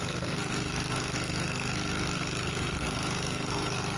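Automatic industrial hat sewing machine running steadily, its needle stitching a cap brim in a fast, even rhythm.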